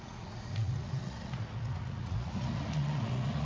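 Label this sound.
fire engine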